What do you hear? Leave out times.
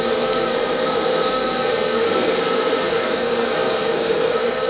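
TIG welding arc on car-body sheet steel, a steady hum and hiss as filler rod is fed in to build up and close a trim hole.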